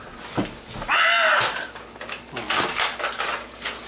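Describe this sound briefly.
Repeated sharp clicks and knocks of handling.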